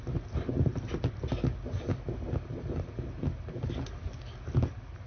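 Pembroke corgi puppy digging and pawing at blankets on a bed: a quick, irregular run of scratches, rustles and soft thumps of paws on fabric, with a couple of louder bumps near the start and about five seconds in.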